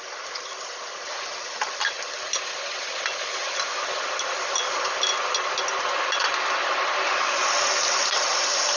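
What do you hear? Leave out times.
Egg sizzling in a rectangular tamagoyaki pan over a gas flame, with wooden chopsticks tapping and scraping against the pan as the omelette is rolled up.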